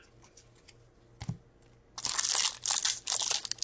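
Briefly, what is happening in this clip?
Upper Deck Series 1 hockey card pack wrapper being torn open and crinkled. It comes in three rounds of crackling tearing.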